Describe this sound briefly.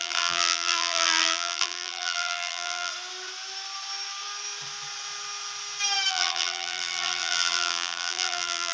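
Table-mounted wood router cutting a molding profile into long wooden strips. Its high motor whine sags in pitch each time a strip is pushed through the bit and rises again between passes, with cutting noise rising and falling.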